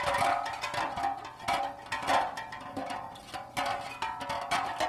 Bolton Hill, Baltimore, MD, USA - Cans
Strapping together aluminum cans on wooden dowels to dry.